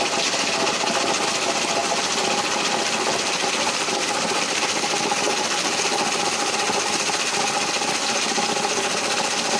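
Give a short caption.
Siemens dishwasher running.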